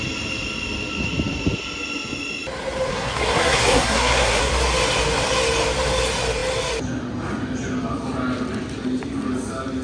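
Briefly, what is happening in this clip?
A series of passing trains with cuts between them.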